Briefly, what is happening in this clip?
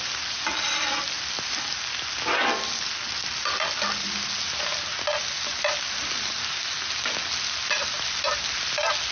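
Butter and steaks sizzling steadily on a hot flat-top griddle.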